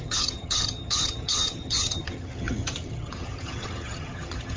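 Size-6000 fishing reel's mechanism ratcheting as it is worked by hand: five short clicking bursts about 0.4 s apart in the first two seconds, then faint handling noise.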